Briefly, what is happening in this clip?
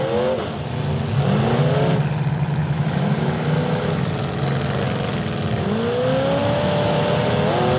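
Several demolition derby pickup truck engines revving hard at once, their pitch rising in repeated sweeps as the trucks shove and ram, with occasional bangs of metal hitting metal.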